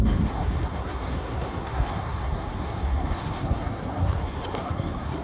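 Bicycle rolling along a paved road: a steady low rumble of tyre noise and wind on the microphone.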